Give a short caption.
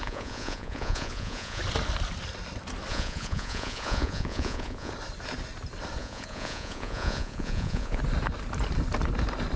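Wind buffeting the microphone of a mountain biker's action camera while riding, over the steady rumble of tyres and the clicks and rattles of the bike on a dirt trail.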